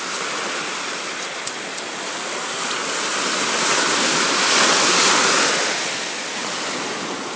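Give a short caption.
Ocean surf: small waves breaking at the shoreline.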